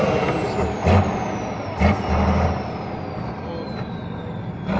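Trial truck's diesel engine coming off the throttle and dropping to a lower, quieter run, with a high whine falling slowly in pitch. Short bursts of throttle come about one second and two seconds in and again near the end.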